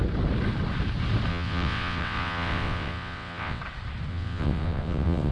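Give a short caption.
Wind buffeting a skier's body-worn camera microphone during a downhill run, with the steady hiss of skis sliding over packed snow.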